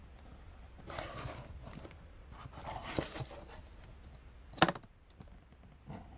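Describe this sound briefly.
A clear plastic ruler being slid and repositioned over paper, with pen strokes drawn along its edge, in a few short rustling scrapes.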